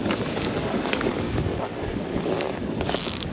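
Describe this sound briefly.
Wind buffeting the microphone in a steady rumble, with rustling and scattered sharp knocks from gloved hands handling gear.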